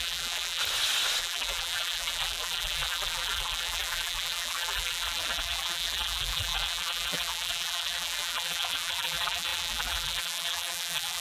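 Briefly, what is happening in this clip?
Whole chicken deep-frying in hot oil in an iron pot: a steady sizzle and bubbling.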